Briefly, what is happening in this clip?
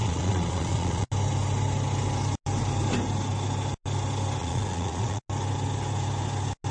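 Hydraulic power unit of a straw compression baler, its electric motor and pump running with a steady low hum.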